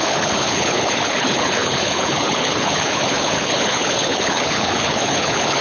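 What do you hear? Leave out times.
Shallow mountain stream flowing steadily over rocks and small cascades.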